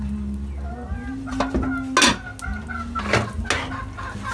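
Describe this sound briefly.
A metal spoon scraping and knocking against a wide cooking pan as thick biko (sticky rice cooking down) is stirred.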